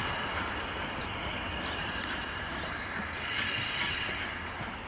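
LMS Jubilee steam locomotive 45690 Leander and its coach rolling slowly away over the station track, a steady rumble with a high whine that swells about three and a half seconds in. A single sharp click comes about two seconds in.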